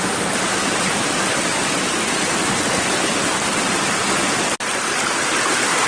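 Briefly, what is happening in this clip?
Steady rushing of a shallow rocky forest stream.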